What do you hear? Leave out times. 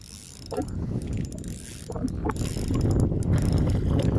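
Footsteps crunching and clicking over loose river gravel and stones.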